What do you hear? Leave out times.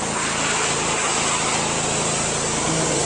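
Small gasoline engine of a pressure washer running steadily.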